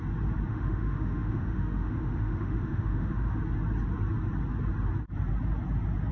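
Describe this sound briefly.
Steady airliner cabin noise at cruise: the continuous rush of airflow and jet engines heard from inside the cabin.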